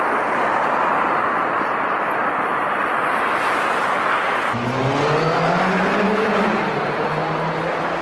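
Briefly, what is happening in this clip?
Steady road traffic noise from a busy city street, a continuous rush of passing cars.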